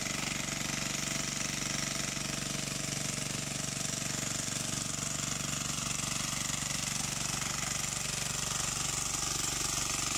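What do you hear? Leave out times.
12 HP air-cooled single-cylinder diesel engine running steadily under load, driving a 2.5-inch irrigation pump that feeds a rain gun.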